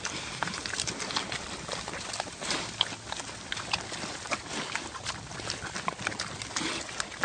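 Pigs eating scattered feed pellets off the ground, rooting through dry leaf litter: a faint, irregular run of crunching and smacking clicks.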